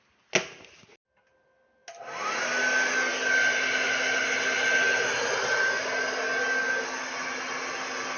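Handheld hair dryer blowing. It starts about two seconds in with its motor whine rising as it spins up, runs steadily, and cuts off abruptly near the end. A brief knock comes about half a second in.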